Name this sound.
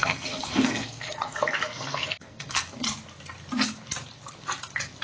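frying oil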